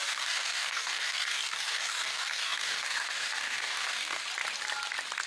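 Audience applauding in a large hall, a dense clapping that thins out toward scattered single claps near the end.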